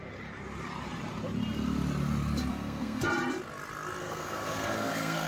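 Road traffic passing close by: a motor vehicle's engine running, with a short horn toot about two and a half seconds in.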